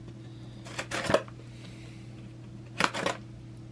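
A cardboard shipping box being handled and opened by hand, with two short rasping bursts of cardboard and tape noise about two seconds apart. A steady low hum runs underneath.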